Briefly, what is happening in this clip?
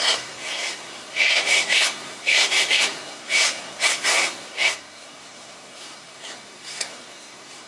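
Hand scraping and rubbing on the painted wood of a chair's back post: short strokes of a pointed hand tool and a fingertip working the surface.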